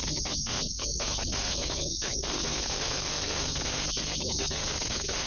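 Steady hiss and low mains hum from an old videotape soundtrack, with no other sound.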